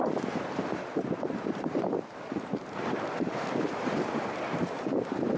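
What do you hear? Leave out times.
Strong gusty wind buffeting the camera microphone, a rough rumble broken by constant irregular crackles that swell and ease with the gusts.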